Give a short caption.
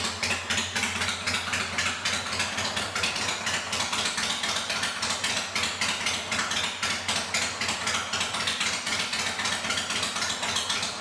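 2002 Kawasaki Vulcan 800's V-twin engine idling steadily through aftermarket Vance & Hines exhaust pipes, with an even, rapid pulsing.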